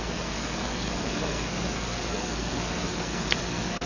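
Steady hiss with a low, even hum underneath: the noise floor of an old tape transfer, heard in a pause in the narration.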